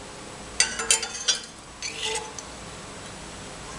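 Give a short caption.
Metal nozzle attachments of a hot air gun clinking as they are picked up and handled. The clinks are scattered.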